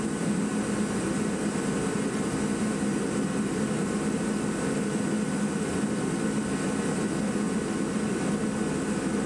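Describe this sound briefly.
Steady mechanical hum of a running machine, even and unchanging throughout.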